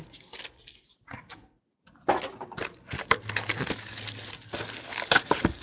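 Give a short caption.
Foil wrapper of a 2014 Panini Crown Royale football card pack crinkling and tearing open, mixed with the rustle and clicks of a cardboard box and cards being handled. It comes in several stretches of crackling separated by short pauses.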